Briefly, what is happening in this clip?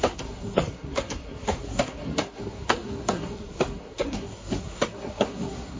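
Southern Class 313 electric multiple unit running past along the platform over a low rumble.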